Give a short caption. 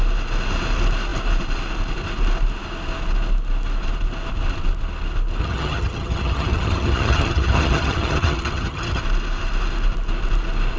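Motorcycle riding at a steady cruising speed: loud wind rush over the bike-mounted camera with the engine running steadily underneath.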